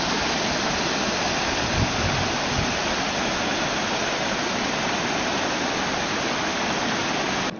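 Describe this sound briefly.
Small waterfall pouring over a rock ledge onto stones.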